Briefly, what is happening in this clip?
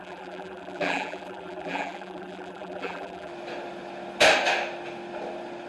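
TimberKing 1220 sawmill engine running at a steady pitch.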